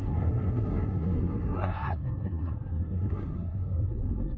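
Loud, steady wind rumble buffeting the phone's microphone on a moving, spinning amusement ride. Over it come a brief high yelp about two seconds in and a held high cry near the end.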